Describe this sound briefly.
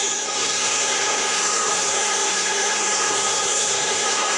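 Table saw with a stacked dado blade running steadily with a constant hum, cutting tenons on the ends of wooden slats pass after pass.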